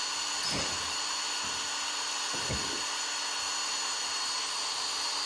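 Makita cordless drill running steadily at full speed, boring through a spoiler mounting foot into a car's metal boot lid, with two knocks about a half and two and a half seconds in. The motor cuts off suddenly right at the end.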